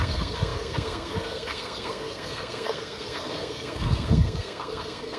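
Milk squirting from a cow's teats into a steel bucket during hand milking, with a faint steady hum behind and a dull low rumble near the start and again about three and a half seconds in.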